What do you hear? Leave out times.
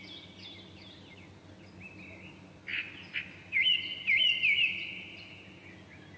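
Birds chirping.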